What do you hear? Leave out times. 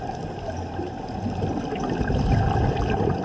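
Scuba breathing through a regulator, heard underwater.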